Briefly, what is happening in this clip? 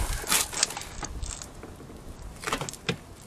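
Irregular sharp clicks and plastic knocks as hands pry the Subaru WRX STI's plastic front-fender duct panel loose from its retaining clips.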